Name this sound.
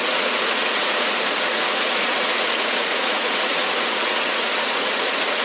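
rain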